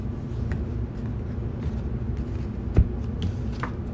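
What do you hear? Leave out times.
A deck of tarot and oracle cards being handled and shuffled.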